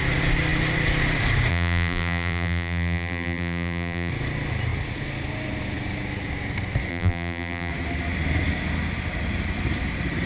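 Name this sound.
motorcycle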